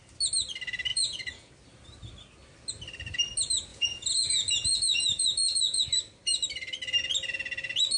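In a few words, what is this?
babbler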